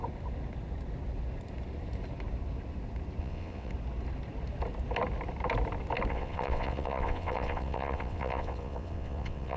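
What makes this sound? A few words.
fishing reel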